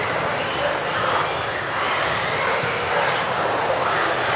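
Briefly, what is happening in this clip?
Several electric off-road RC buggies with modified-class motors racing together: high-pitched motor whines that rise and fall with the throttle over a steady rushing noise.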